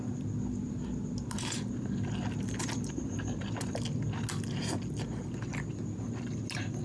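A person eating hot, soupy instant ramen noodles: slurping them off a fork and chewing, with scattered short wet mouth noises over a steady low hum.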